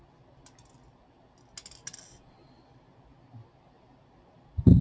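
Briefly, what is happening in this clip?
Small clicks and a brief light rattle of wire and hand tools being handled on a plastic bead tray.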